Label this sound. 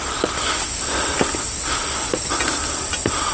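footsteps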